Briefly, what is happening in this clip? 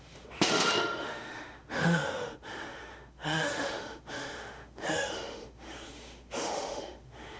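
A person breathing hard while lifting weights.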